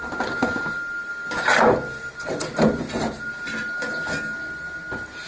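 Plastic tub halves of an LG F1056MD washing machine being shifted apart by hand, exposing the stainless drum. Irregular scrapes and knocks of plastic and metal, the loudest scrape about one and a half seconds in.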